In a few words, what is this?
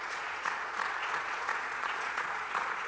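crowd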